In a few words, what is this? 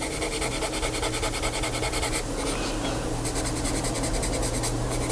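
coloured pencil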